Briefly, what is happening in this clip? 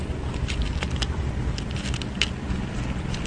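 Two cats chewing dry kibble: faint, irregular crunches and clicks over a low steady rumble.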